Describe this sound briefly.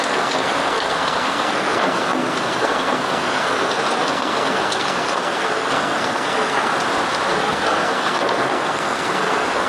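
Bucket-chain gold dredge at work: a steady rush of wash water and gravel pouring through the steel hopper and screens, with scattered sharp clicks.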